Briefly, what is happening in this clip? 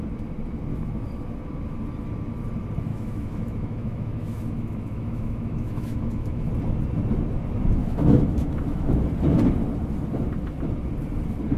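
Cabin running noise of a JR Hokkaido 789 series 1000 subseries electric limited-express train, heard from inside a motor car between stations: a steady low rumble of wheels on rail.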